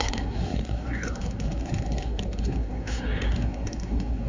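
Small craft scissors snipping cardstock, a few faint cuts with a sharper snip near the end.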